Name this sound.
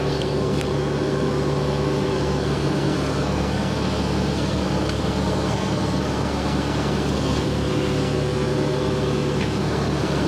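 forklift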